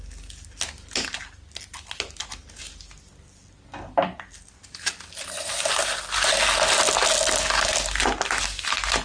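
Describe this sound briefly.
A few scissor snips through a plastic piping bag.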